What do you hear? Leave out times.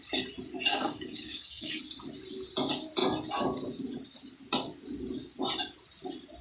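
Steel spoon scraping and clinking against a kadai while stirring frying onions, garlic and ginger with chilli powder.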